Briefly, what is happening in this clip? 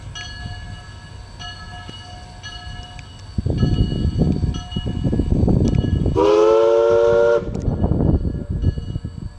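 A small steam locomotive working past with heavy low exhaust puffs.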